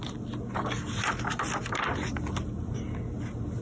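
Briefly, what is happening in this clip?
A page of a picture book being turned and pressed flat by hand: faint paper rustles and a few light scrapes and clicks.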